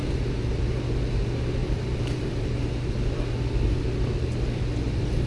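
Steady low rumble and hum of a large hall's background noise, with a couple of faint ticks.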